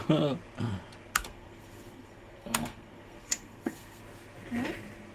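A few separate computer keyboard key clicks, spaced out, with short pauses between them.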